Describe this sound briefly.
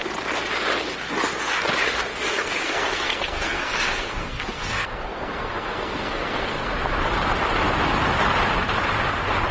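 Rider's leather suit and denim motorcycle jeans scraping along the road surface as he is dragged on a rope behind a car: a steady, loud rasping hiss.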